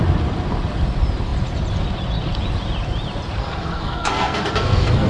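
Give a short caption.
Four-wheel-drive vehicle's engine running with a steady low rumble.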